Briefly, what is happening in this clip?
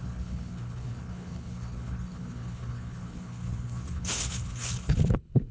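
2021 American Standard Silver Series heat pump outdoor unit running with a steady low compressor hum.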